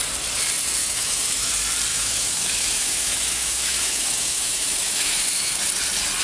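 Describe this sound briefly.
Water from a hose nozzle hissing and splattering as the spray strikes a folding bicycle and the wet asphalt around it.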